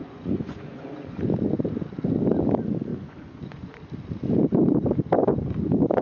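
Wind buffeting the microphone in irregular gusts.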